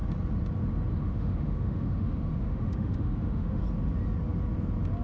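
Steady roar of jet engines and rushing air heard inside an airliner cabin on approach to landing with the flaps extended: a deep, even rumble with a faint steady hum above it.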